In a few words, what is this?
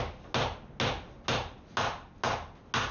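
hammer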